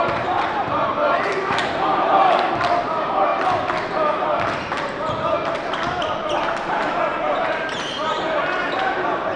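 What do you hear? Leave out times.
Basketball dribbling on a gym floor under the chatter of an indoor crowd.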